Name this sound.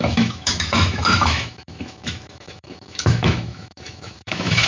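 dishes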